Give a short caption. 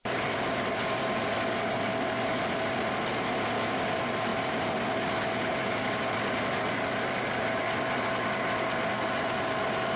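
Metal lathe running steadily under power feed while a pinch-type knurling tool's rollers press a diamond knurl into a spinning free-machining steel rod lubricated with cutting oil.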